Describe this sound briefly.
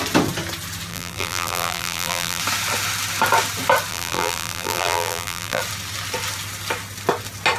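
Fried rice sizzling in a frying pan over a gas burner while a spoon stirs it, knocking and scraping against the pan.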